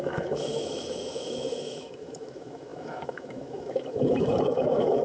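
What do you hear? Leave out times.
Scuba diver breathing through a regulator underwater: a short hiss on each inhale.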